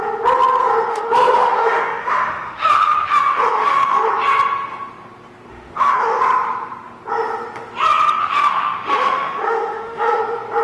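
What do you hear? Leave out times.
Dogs vocalizing while they wrestle in play.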